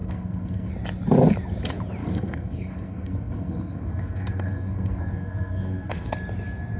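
A person eating a donut: faint chewing and finger-licking sounds, with a short hummed "mm" about one and a half seconds in, over a steady low hum.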